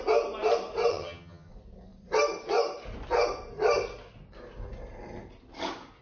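Golden retriever barking angrily at the handler, in two quick runs of about four loud barks, then one more bark near the end; the barking of an aggressive dog defending its pen.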